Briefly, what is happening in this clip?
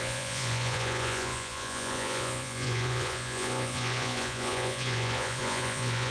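JR Forza 450 electric radio-controlled helicopter in flight, its motor and rotor whine swelling and fading as it moves around.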